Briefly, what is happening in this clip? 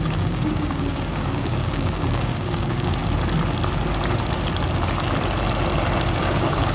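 Thick tomato curry sizzling and bubbling in a nonstick kadai on the stove, a steady hiss that grows slightly louder.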